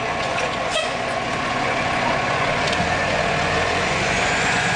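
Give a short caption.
Fire engine running close by, with a short hiss of its air brakes late on. Voices sound in the background.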